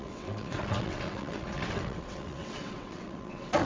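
Large recycled-pine mirror frame being handled and shifted, with irregular scuffs and rubbing of wood, then one sharp wooden knock near the end.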